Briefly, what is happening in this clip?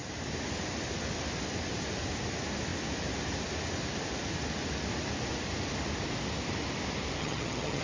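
Steady rush of a waterfall.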